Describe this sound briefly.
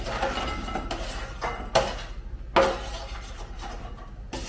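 A spatula scraping and knocking on a baking tray as chips and a pie are slid off onto a plate.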